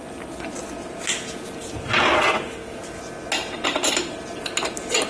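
Spark plug wrench clicking and scraping on the cleaned spark plug as it is seated and tightened into a suitcase-type generator's engine: a few scattered metal clicks, with a short scraping rattle about two seconds in.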